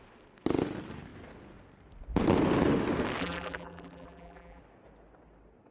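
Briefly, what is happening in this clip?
Funke Iskra Line 'Green Goblin' firework battery firing: a fast, dense run of shots and bursts.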